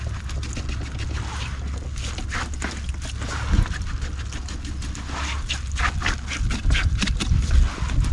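Wet plastic mesh whitebait net crinkling and rustling as it is handled, an irregular patter of crackles that grows busier in the second half, over a low rumble.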